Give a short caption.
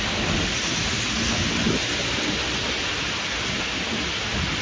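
Traffic on a rain-wet city avenue.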